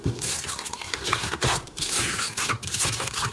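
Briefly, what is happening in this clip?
Hand squeezing and kneading a bowl of glossy slime mixed with foam beads: wet squelching with many small irregular crackles and pops.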